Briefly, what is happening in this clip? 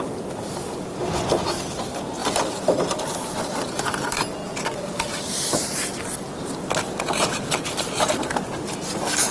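Gloved hands threading a ribbed rubber serpentine belt over the engine's pulleys: faint scattered taps, rubs and rustles, with a few sharper knocks.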